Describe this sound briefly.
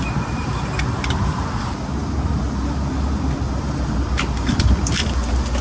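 Small clicks and knocks of a plastic sensor junction box, screwdriver and wiring being handled.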